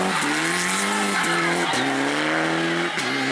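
Turbocharged four-cylinder engine of a Mitsubishi Lancer Evolution rally car accelerating hard. The engine note climbs and drops back sharply at each of about three upshifts.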